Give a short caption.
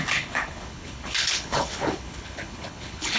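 A plastic trigger spray bottle being handled: a scatter of small clicks and knocks as its trigger head and bottle are worked.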